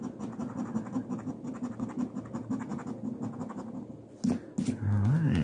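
A coin scratching the scratch-off coating from a lottery ticket in quick, rapid strokes. About four and a half seconds in, two sharp taps come, followed by a brief voiced sound at the end.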